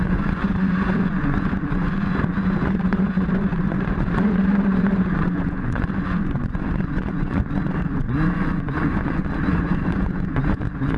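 Two-stroke gasoline engine of a Losi DBXL 1/5-scale RC buggy, heard from a camera mounted on the car, running hard at high revs with its pitch wavering as the throttle changes. Under it are the rush of tyres through grass and short knocks as the buggy hits bumps.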